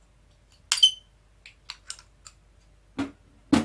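Small metal parts of a VCR head-drum motor being handled: a sharp metallic click with a brief ring about a second in as the magnetic rotor comes off the stator, a few light ticks, then two dull knocks near the end.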